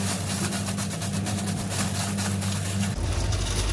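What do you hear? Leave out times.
Thin disposable plastic gloves and cling film crinkling and rustling as hands knead and wrap soft mochi dough, an irregular run of soft crackles.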